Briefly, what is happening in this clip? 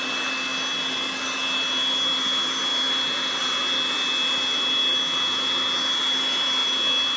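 Handheld electric blower running steadily, blowing dust and chips off carved root wood: a rush of air with a steady high whine from the motor.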